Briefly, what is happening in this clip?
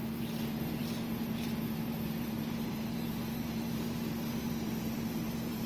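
Wirtgen slipform paver running steadily as it slipforms a concrete crash barrier: a constant loud machine drone with a strong steady hum.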